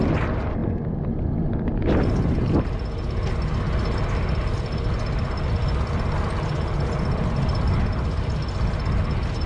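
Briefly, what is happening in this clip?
Wind rumbling and buffeting over the microphone of a moving bicycle: a loud, steady low rush with no let-up.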